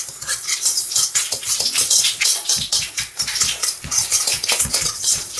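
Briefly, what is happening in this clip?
A metal utensil whipping a dry breading mix of breadcrumbs and cornmeal in a stainless steel bowl.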